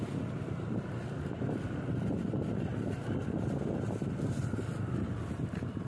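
Motorcycle riding over a rough dirt track: the engine's low running sound mixed with wind noise on the microphone and irregular knocks and rattles from the bumps.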